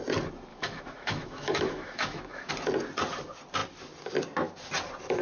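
Kitchen knife cutting radish on a cutting board: a run of sharp, uneven knocks, about three a second.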